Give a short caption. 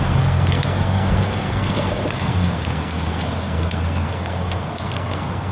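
Honeybees humming steadily and low.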